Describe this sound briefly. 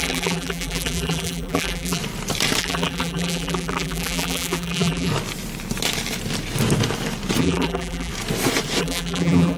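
Chalk being crushed and crumbled close to the microphone: irregular sharp crunches and cracks over a steady gritty crumbling.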